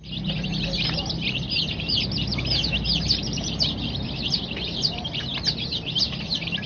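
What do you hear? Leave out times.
A brood of baby chicks peeping all together, a dense, unbroken mass of short high chirps overlapping one another.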